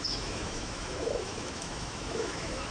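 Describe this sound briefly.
Pigeons cooing softly, with a few short high chirps of small birds and several sharp clicks as colocasia leaves are cut from the plant.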